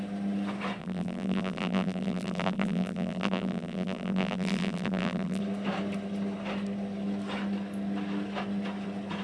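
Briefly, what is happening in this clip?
Indesit IWD71451 front-loading washing machine running early in a Cottons 60 cycle.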